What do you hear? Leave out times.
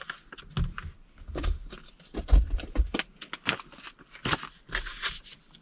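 Packs of instant noodles, an induction hotplate and a frying pan being handled and set out on the counters: a run of clicks, knocks and rustles.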